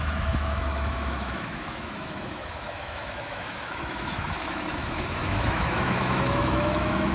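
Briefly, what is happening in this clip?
Bridgeport Trinity garbage truck running as it drives up, passes close by and pulls away. The heavy engine rumble is loudest as it passes and carries a whine that rises and falls in pitch.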